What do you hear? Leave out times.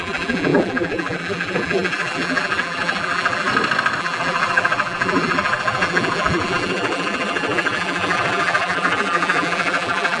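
Kubota RT120 single-cylinder diesel of a two-wheel walking tractor running under load while pulling a loaded trailer through mud.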